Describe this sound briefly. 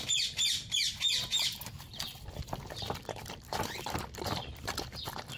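Husky chewing eggs and crunching eggshells: a string of small irregular clicks and cracks.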